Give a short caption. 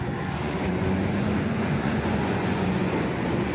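Busy street traffic with city buses passing close: engines running under load, one engine note rising early on, and a strong low engine drone later as a bus goes by.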